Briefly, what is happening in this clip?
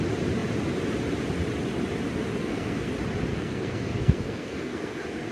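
Small waves breaking and washing up a sandy beach: a steady low surf wash.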